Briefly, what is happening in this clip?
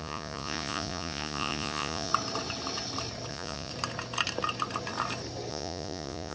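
Moccamaster drip coffee maker brewing: hot water trickling and spattering onto the coffee grounds in the filter cone and dripping into the glass carafe. Scattered small drips over a steady low hum.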